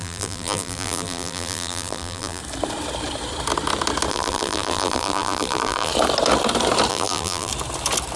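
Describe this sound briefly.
RC rock crawler (Redcat Gen7 with portal axles) picking its way over broken concrete: its tyres crunch and scrape on the concrete, grit and pine needles.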